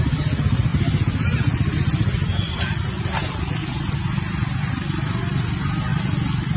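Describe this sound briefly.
A steady low engine hum with a fast, even pulse, like a motor running nearby, with a few faint clicks over it.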